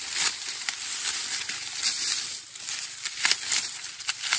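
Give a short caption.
Dry corn husks and leaves crackling and rustling as ears of corn are husked by hand, a dense run of sharp crackles.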